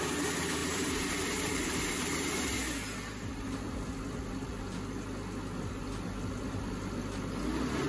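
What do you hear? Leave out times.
Diesel-powered Atlas Copco portable screw air compressor running.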